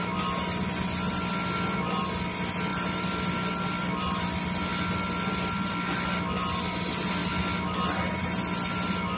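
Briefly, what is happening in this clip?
Small CNC machine running a carving job: a steady mechanical whine and hum.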